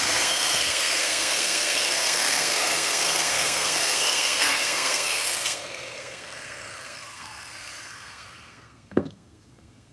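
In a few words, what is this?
circular saw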